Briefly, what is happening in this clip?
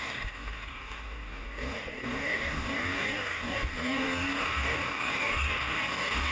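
Motocross dirt bike engine revving up and down through the gears as it is ridden round a track, heard from a helmet camera on the rider, with wind buffeting the microphone.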